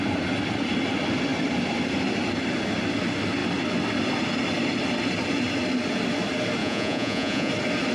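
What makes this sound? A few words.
train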